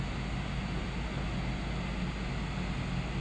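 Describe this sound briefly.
Steady low drone of the car ferry Lavender's engines and funnel, several hum tones held level with a rumble beneath, as the ship comes into port under way.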